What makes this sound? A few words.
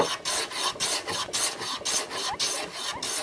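hand plane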